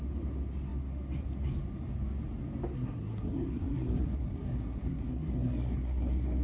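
Steady low rumble of a KiHa 47 diesel railcar running, heard from inside the passenger cabin, growing a little louder toward the end.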